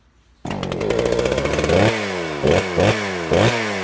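Small petrol engine cutting in suddenly about half a second in, running at high revs and then blipped about four times, the pitch jumping up and sliding back down after each blip.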